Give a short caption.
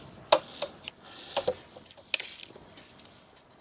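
Evotech perforated metal radiator guard being worked into place on a motorcycle radiator by hand: irregular light clicks and knocks of metal against the bike, with rustling handling between them.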